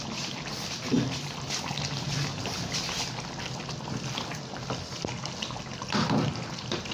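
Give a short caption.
Chicken cooking in yogurt in a karahi, the watery yogurt sauce bubbling and sizzling with a steady fine crackle.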